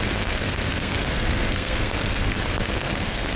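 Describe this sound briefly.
Steady hiss with scattered sharp clicks and pops, and a brief swell of low rumble late on: the surface noise of a silent archive film transfer with no recorded sound.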